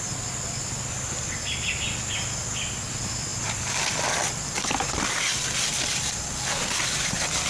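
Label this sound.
leaf rustling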